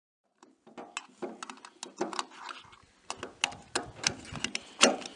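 Desert Tactical Arms SRS bolt-action rifle being handled at the bench: a run of irregular clicks and knocks starting about half a second in.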